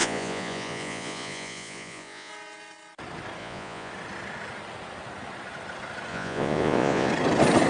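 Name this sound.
toy train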